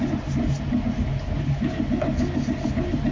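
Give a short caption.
A few light clicks of hard plastic 3D-printed miniature bases being set down and picked up on a wooden table, over a faint steady low hum.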